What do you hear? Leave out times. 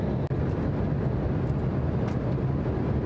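Steady cabin noise of a jet airliner in flight: the engines and rushing air heard from inside the cabin.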